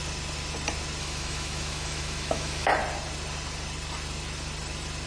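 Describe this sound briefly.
Light metal taps.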